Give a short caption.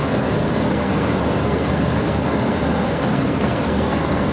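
Steady, even cockpit noise of a Boeing 767-300ER rolling slowly toward its gate with its engines at idle.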